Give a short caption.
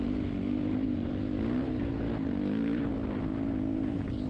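Yamaha YZ450F dirt bike's single-cylinder four-stroke engine running under load.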